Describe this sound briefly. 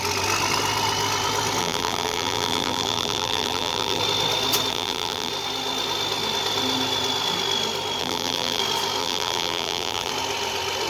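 Diesel tractor engine running steadily, with a high whistle over its hum.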